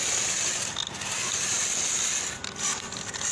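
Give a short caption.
Homemade cardboard RC truck driving over gritty concrete: its small electric motor whines high while the tyres scrape and crunch over grit, with scattered clicks.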